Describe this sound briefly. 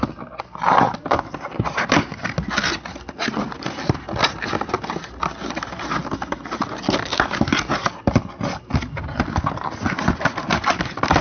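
Plastic wrapping and trading card packs being handled and torn open by hand: irregular crinkling, rustling and crackling.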